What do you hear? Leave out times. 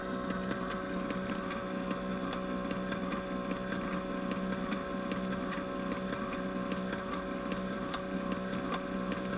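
Southern Vehicle Products pancake rotating beacon running: its small electric motor and reflector drive make a steady mechanical whir and hum.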